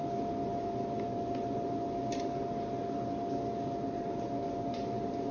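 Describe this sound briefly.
Steady hum of a kitchen ventilation fan with a constant whine in it, with a few faint ticks from the pastry being handled.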